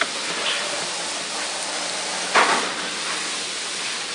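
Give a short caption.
Steady hiss of room tone in a small room, broken by several faint clicks and knocks.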